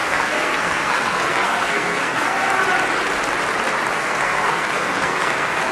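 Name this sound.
audience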